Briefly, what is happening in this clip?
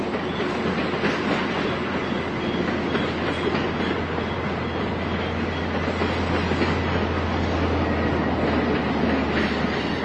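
A long freight train rolling by with steady wheel-on-rail clatter and a faint, thin wheel squeal on the curving track.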